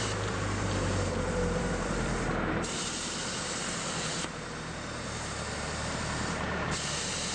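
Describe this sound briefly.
CNC plasma cutter cutting steel plate: a loud, steady hiss from the plasma arc and its air stream.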